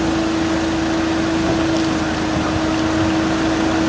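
An engine running steadily: a constant drone with one strong, unchanging hum over an even rushing noise.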